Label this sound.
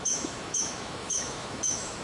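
animal call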